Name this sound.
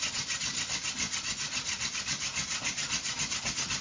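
hand drill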